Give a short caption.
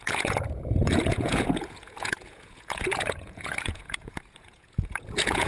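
Seawater sloshing and splashing around a camera bobbing at the surface.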